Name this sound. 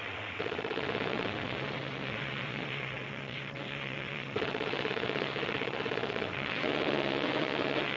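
machine gun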